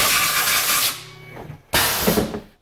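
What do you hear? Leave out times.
Four loud hissing blasts of compressed air at a Tormach PCNC 1100 CNC mill.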